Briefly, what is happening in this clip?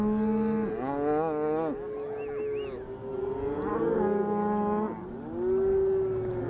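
A herd of beef cattle, cows and calves, being driven along a road, many animals mooing over one another at different pitches, call after call with hardly a break.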